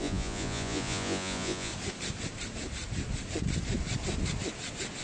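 Hand saw cutting through wood with quick, even back-and-forth rasping strokes, about five a second, easing off near the end.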